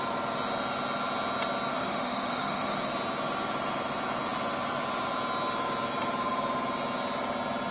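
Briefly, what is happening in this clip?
Bennet CG-14 rotary-table grinder running under power, its motors giving a steady electric hum and whine as the round table turns.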